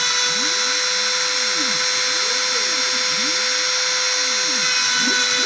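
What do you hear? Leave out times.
Homemade CNC router milling wood: its rotary-tool spindle runs with a steady high whine, while the stepper motors driving the axes sing in glides that rise and fall with each move.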